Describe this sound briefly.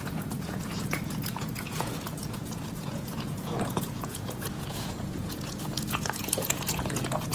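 English Cocker Spaniel puppy licking and mouthing food off a metal spoon: faint, irregular small licking and smacking clicks over a low room hum.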